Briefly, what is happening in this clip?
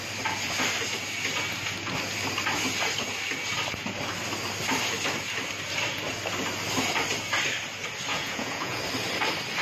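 Automatic switch assembly machine and its conveyor running: a steady mechanical hiss with a low hum and a dense rattle of small clicks.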